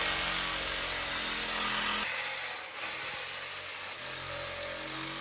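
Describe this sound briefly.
DeWalt reciprocating saw cutting through a rusty steel exhaust pipe. The motor runs steadily under load with the blade rasping through the metal.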